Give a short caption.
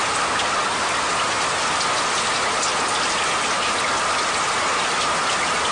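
Loud, steady rain: a dense, even hiss dotted with many fine drop ticks, unchanging throughout.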